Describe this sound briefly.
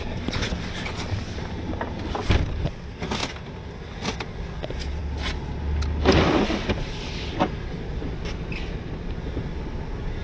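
Old Dodge pickup creeping down a snowy hill on tire chains, heard from inside the cab: the engine runs low and steady under scattered knocks and clanks.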